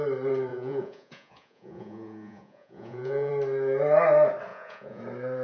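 Airedale terrier vocalizing while being petted: a series of long, low, pitched growling sounds, about four of them with short breaks between. The third rises in pitch and grows loudest about four seconds in.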